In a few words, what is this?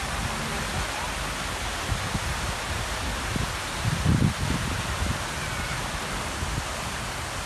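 outdoor ambience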